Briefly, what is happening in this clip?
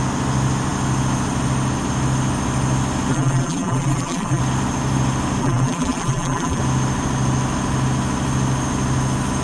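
An engine-driven machine running steadily at idle.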